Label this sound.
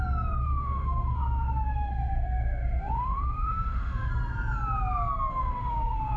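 siren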